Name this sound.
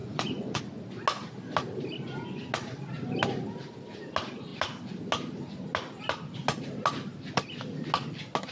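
hand tool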